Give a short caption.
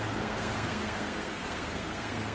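Late-1930s Emerson Silver Swan table fan running: a steady rush of air from the blades over a low motor hum.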